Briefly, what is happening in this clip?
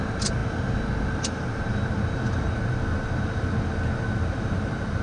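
Beechcraft Premier 1A's twin turbofan jet engines idling during a slow taxi, heard from inside the cockpit.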